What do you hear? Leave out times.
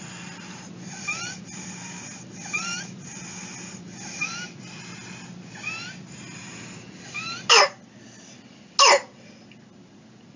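An infant patient simulator makes the sounds of croup.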